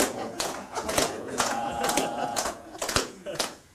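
A group clapping in time, about two claps a second, over several people's voices calling and chattering; the clapping and voices drop briefly just before the end, then resume.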